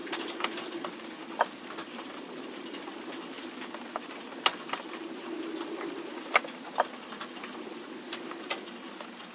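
Inside a sailboat's cabin during a storm: a steady rushing drone that swells and eases, with irregular sharp clicks and knocks from the boat working in the seas.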